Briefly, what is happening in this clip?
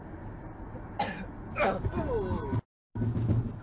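Dashcam road noise from a car on a grooved concrete highway.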